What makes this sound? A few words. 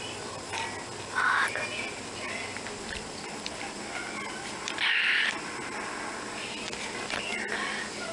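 faucet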